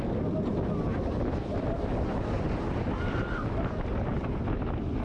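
Rushing wind buffeting a camera's microphone on a roller coaster moving at speed, with faint voices now and then.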